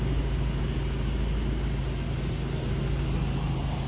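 Helicopter in flight heard from on board: a steady drone of engine and rotor with a strong, even low hum.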